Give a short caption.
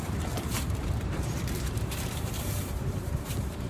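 A steady low rumble of passing traffic, with many light clicks and taps from a clear plastic takeaway box and a spoon being handled.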